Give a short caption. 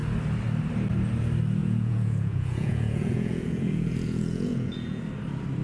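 Street traffic: engines of cars and motorcycles running close by.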